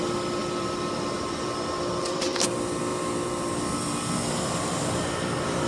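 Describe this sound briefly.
Goodman heat pump outdoor unit running: a steady hum from its compressor and condenser fan.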